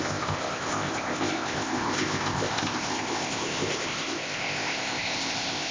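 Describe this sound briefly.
Shallow stream running over rocks, a steady rushing of water.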